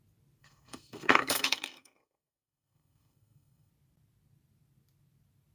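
A brief burst of metallic clinking and jingling, like small metal objects knocking together, starting about half a second in and lasting just over a second.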